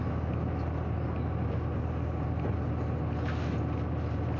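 Taiwan Railways DR3000 diesel railcar on the move, heard inside the passenger car: a steady low diesel engine drone with rumble from the wheels and rails.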